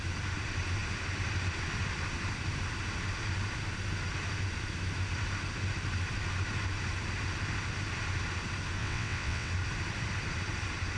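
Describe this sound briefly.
Kawasaki KLR650's single-cylinder four-stroke engine running steadily at cruising speed, over a steady rush of wind and road noise.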